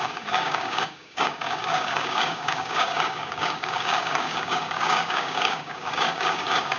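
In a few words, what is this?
plastic gears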